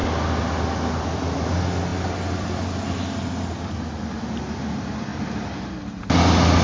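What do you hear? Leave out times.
JCB backhoe loader's diesel engine running as the machine drives off along a dirt road, growing fainter.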